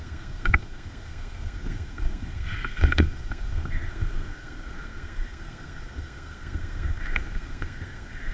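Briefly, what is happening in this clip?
Wind rumbling on a helmet-mounted camera, with scattered knocks and clatter as the rider steps over rocky ground and handles a fallen enduro motorcycle.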